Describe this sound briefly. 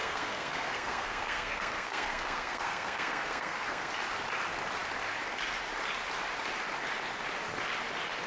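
Audience applauding.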